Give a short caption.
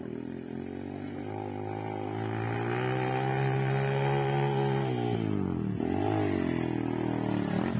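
Off-road motorcycle engine under throttle as the bike climbs a dirt track toward and past the listener, growing louder to a held, steady note mid-way.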